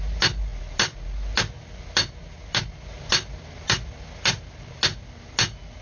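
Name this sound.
hammer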